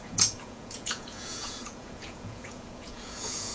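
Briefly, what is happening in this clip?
A person chewing raw mullet sashimi close to the microphone: scattered wet mouth clicks and smacks, with a few short hissing noises, over a steady low hum.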